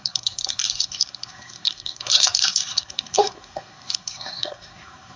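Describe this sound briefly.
Lollipop's plastic wrapper crinkling as it is peeled off by hand, a run of small crackles and rustles in short clusters.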